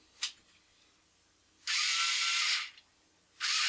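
The small geared DC motors of a 2WD robot car chassis whir as the wheels spin freely in the air under an Arduino sketch. A click comes first, then a run of about a second, a pause, and a shorter run near the end.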